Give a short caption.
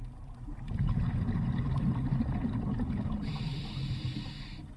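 Underwater sound of a scuba diver breathing on a regulator.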